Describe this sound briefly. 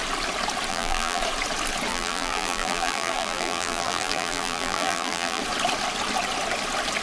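Crayons scratching back and forth on paper as a drawing is coloured in.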